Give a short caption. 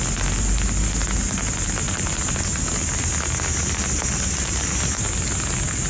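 Light rain falling steadily: a fine, even hiss with scattered small pattering drops.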